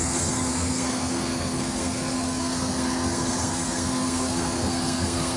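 Pet food production line machinery running steadily: a constant motor drone with a steady low hum.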